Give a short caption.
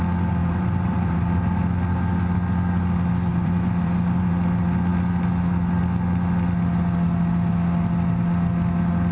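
Sea-Doo personal watercraft engine running steadily at cruising speed, about 30–35 mph, as a constant low drone.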